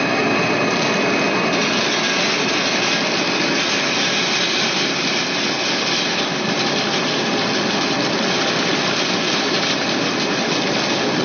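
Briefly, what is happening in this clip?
Shop vac running at full suction, its air bleed closed, pulling air through a homemade wooden zig-zag seed aspirator with a steady whine and fine ticking of sunflower seeds through the channel.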